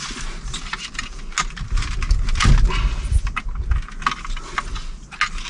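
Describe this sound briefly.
Hard plastic dash switch panel and its wiring-harness connectors clicking and rattling as they are worked loose and unplugged by hand; the factory connectors are really tight.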